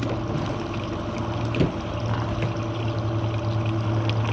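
Outboard motor running at trolling speed, a steady low hum that grows a little stronger about halfway through, with water noise around the hull. A light click about one and a half seconds in.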